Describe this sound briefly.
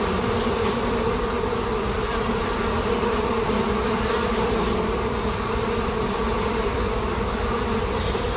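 Honeybees buzzing around a hive entrance, a steady hum.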